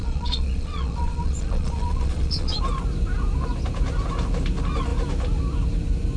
barn swallow nest ... open mic ... recorded in the vestibule of the volunteers hut called Tammy Noddy ... something to do with a Scottish moth ..? nest was over the water butt ... cassette to open reel to sdhc card ... bird calls from ... redshank ... linnet ... curlew ... common tern ... sandwich tern ... any amount of background noise ...